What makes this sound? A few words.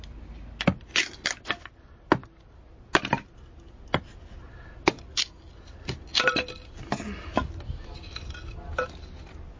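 kitchen utensils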